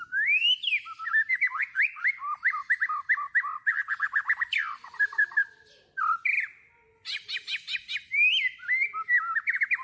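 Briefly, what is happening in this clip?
White-rumped shama singing loud, varied phrases of rapid repeated whistled notes and falling glides, with short pauses between phrases.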